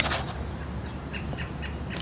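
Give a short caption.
Birdsong.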